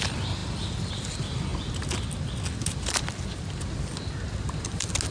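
Footsteps and rustling through forest leaf litter, with several sharp snaps of twigs or dry leaves, two of them in quick pairs in the second half.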